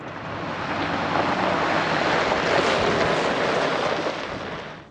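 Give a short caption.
Jeep Gladiator driving past on a gravel road, its tyre and engine noise swelling as it nears and passes.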